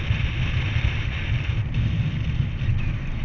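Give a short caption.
Wind rumbling on the microphone of a bike-mounted action camera.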